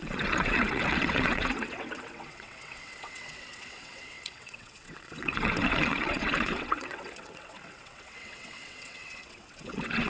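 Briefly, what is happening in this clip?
Scuba regulator exhaling, heard underwater.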